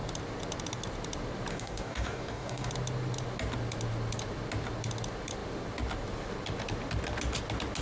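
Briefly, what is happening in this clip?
Typing on a full-size computer keyboard: a continuous, irregular run of key clicks, coming in quicker flurries and sparser stretches.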